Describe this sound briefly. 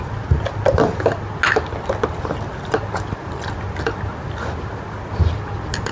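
Newfoundland dog working a plastic treat puzzle: scattered clacks and knocks of the plastic cups and tray, with crunching as it chews the treats.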